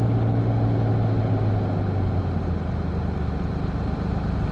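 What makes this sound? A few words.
engine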